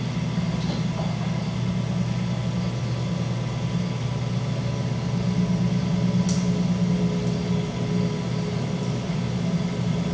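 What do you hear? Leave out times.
Electric potter's wheel motor running with a steady low hum while a large clay jar is thrown on it.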